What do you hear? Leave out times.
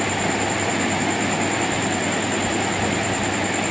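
Steady background noise with a thin, constant high-pitched whine running through it, unchanging and without any distinct events.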